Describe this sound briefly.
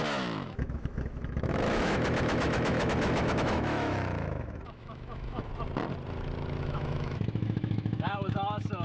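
Suzuki TL1000R V-twin motorcycle accelerating hard through the gears, heard from a following car: the engine note rises in pitch and drops back at each shift, again and again.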